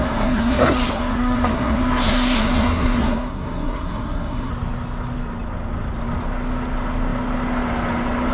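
Semi truck's diesel engine idling, heard from inside the cab, with air hissing twice from the air brakes: a short hiss just under a second in and a longer one about two seconds in.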